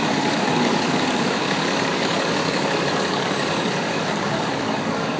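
Steady engine noise of a double-decker bus idling at the curb, over busy city street noise.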